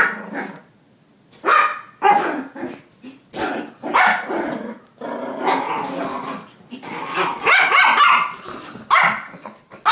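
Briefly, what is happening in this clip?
Small dogs barking in play: about a dozen short, sharp yaps in spurts.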